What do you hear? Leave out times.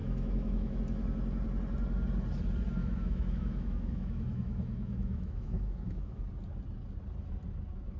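Cabin noise of a Chevy ZR2 pickup driving on a dirt track.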